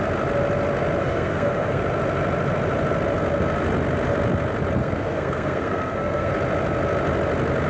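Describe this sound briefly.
Fiat 640 tractor engine driving a wheat thresher, running steadily under load. The machinery gives a continuous rumble with a steady whining tone over it that drifts slightly in pitch.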